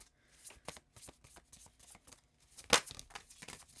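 A deck of tarot cards being shuffled and handled by hand, the cards rubbing and flicking in many short soft clicks, with one much louder sharp snap just before three seconds in.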